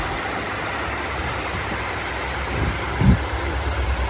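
Steady rumbling noise of a moving vehicle ride, with a single thump about three seconds in.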